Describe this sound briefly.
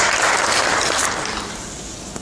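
Audience applauding, many hands clapping.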